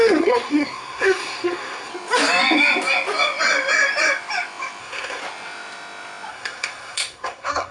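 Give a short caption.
Electric hair clippers buzzing steadily while being run over a man's head, with his loud bursts of laughter over the buzz.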